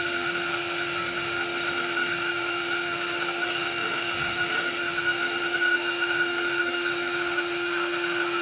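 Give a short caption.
Ecovacs Winbot Neo window-cleaning robot running on glass: the steady whine of its suction fan, holding a constant low tone and a higher-pitched one over an even whirring hiss.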